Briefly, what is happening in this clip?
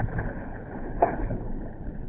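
Water splashing and churning as a snakehead murrel strikes and thrashes at a topwater frog lure, heard dull and muffled with a few sharp knocks.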